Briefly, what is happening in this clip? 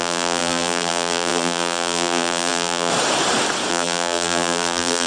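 Steady rush of shallow river water in the Virgin River, with splashing from legs wading through it.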